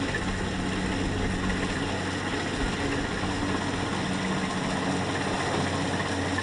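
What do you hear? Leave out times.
Kubota DC-70 Plus rice combine harvester running under load while cutting and threshing rice. Its diesel engine gives a steady low hum under a dense mechanical noise from the header and threshing works.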